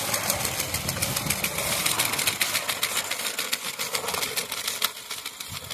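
Miniature live-steam locomotive running, a quick, even run of sharp exhaust beats that grow fainter and thin out about four and a half seconds in as it moves away.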